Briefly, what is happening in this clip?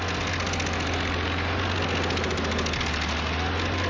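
Rayco RG50 stump grinder running under load as its cutter wheel grinds into a tree stump: a steady, loud engine drone with the cutting of wood layered over it.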